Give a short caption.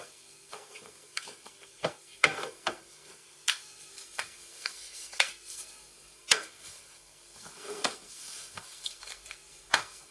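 Clear plastic BlenderBottle GoStak storage containers being handled: irregular clicks and knocks of hard plastic against plastic, many in quick succession, with pauses between, over a faint steady hum.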